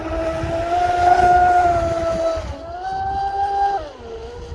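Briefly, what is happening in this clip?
Electric RC speedboat with a TP Power 4060 brushless motor running fast across the water.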